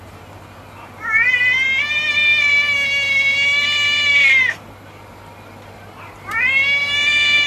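Two long, drawn-out yowls from a stud tomcat squaring up to a rival, the first lasting about three and a half seconds and the second shorter near the end: a territorial threat caterwaul between two intact males.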